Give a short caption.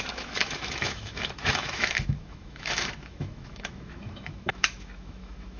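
Plastic bread bag crinkling as buns are pulled out and handled.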